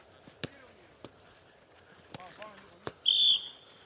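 A football kicked during a passing drill: a few sharp thuds, spaced unevenly, at under a second in, a little after a second and again at about three seconds. Just after the last kick, a sports whistle is blown once, short and loud, as the coach's signal in the drill.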